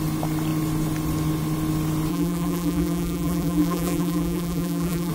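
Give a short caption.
Steady electrical hum, a low drone with a fainter higher tone above it, with a couple of very faint soft ticks.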